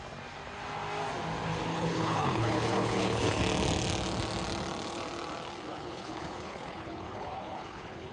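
Two stock muscle car V8s at full throttle down a drag strip, one of them a 1969 Dodge Dart GTS's 340 V8. The engine noise builds to its loudest about two and a half to three and a half seconds in as the cars pass close, then fades as they pull away.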